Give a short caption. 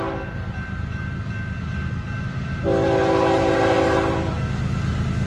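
Nathan Airchime K5HL five-chime air horn on an approaching GE locomotive sounding the grade-crossing signal: long, long, short.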